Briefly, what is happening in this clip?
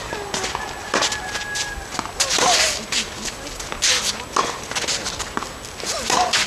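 Tennis rally.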